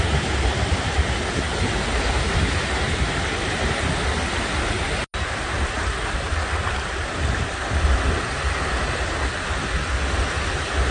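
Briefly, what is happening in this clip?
Small sea waves washing in over a flat sandy beach.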